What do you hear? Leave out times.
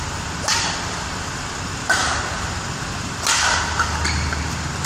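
Badminton rally.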